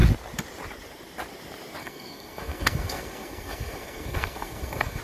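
Footsteps on a dry dirt and gravel trail: irregular crunching steps with scattered small clicks. A louder low thump comes right at the start.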